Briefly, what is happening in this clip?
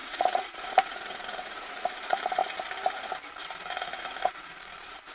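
An abrasive being rubbed and scraped by hand over a copper plate, giving a steady scratchy rasp.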